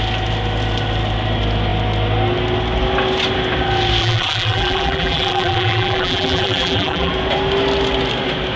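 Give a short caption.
Caterpillar M312 wheeled excavator working, heard from inside its cab: diesel engine and hydraulics running with a steady whine that shifts in pitch as the arm and bucket move.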